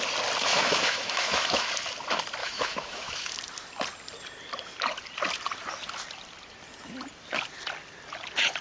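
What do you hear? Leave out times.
A havana-brown Appenzeller Sennenhund plunging into a pond and swimming.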